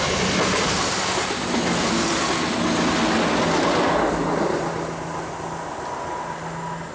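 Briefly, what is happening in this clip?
Class 170 Turbostar diesel multiple unit passing at speed.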